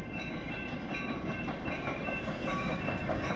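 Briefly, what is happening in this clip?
Grade-crossing warning bell ringing steadily in a fast, even repeat.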